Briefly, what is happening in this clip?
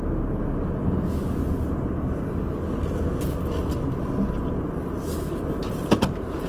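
Inside a car's cabin while it drives slowly through a parking lot: a steady low rumble of engine and road.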